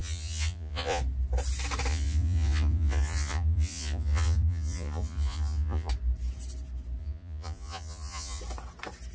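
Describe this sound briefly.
Paper craft materials (photo prints and cardstock) being handled on a table: irregular short rustles, slides and light taps.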